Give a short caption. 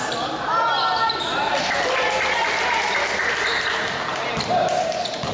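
A basketball game in a large indoor hall: the ball bouncing on the court with repeated short knocks.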